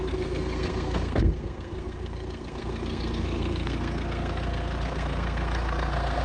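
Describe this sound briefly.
VW T5 Transporter van's engine idling steadily, growing louder as the cab door is opened.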